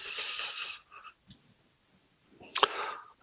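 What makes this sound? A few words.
breathing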